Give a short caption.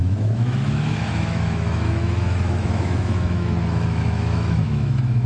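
Toyota 4x4 pickup's engine revving up hard under load as it strains to climb out of a snowy pit.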